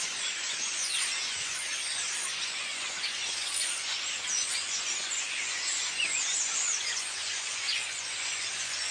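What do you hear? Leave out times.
Dense chorus of many small birds in a flock, chattering and twittering all at once: a constant mass of high chirps and squeaks.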